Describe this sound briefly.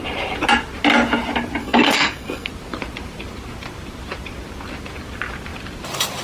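Close-up eating sounds from a person eating gimbap.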